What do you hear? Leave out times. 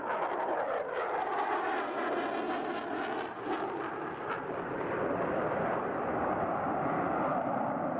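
Twin General Electric F414 turbofans of an F/A-18F Super Hornet jet fighter, a loud, steady jet roar as it flies past.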